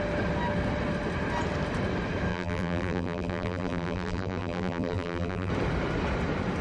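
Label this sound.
freight train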